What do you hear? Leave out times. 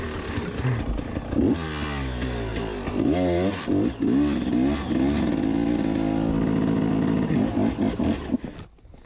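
Enduro dirt bike engine revving up and falling back over and over as the throttle is worked hard on a muddy climb.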